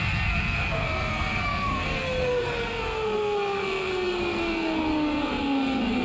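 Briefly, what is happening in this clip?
Traxxas Slash 4x4 BL-2S brushless motor and gear drive whining, heard from on board the RC truck over steady tyre and road noise.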